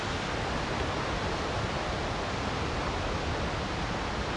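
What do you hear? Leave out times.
Rushing mountain creek, a loud steady white-water rush.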